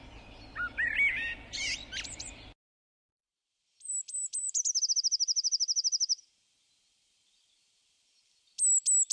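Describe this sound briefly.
Hawfinch calls.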